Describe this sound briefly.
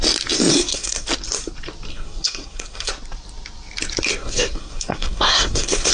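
Raw black tiger prawn shell cracking and tearing as it is pulled apart by hand and bitten, with close chewing. Irregular crunches and sharp snaps come one after another.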